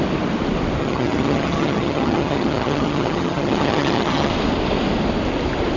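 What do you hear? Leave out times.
Rough sea washing and churning around a wading angler on a reef, with wind buffeting the microphone, steady throughout.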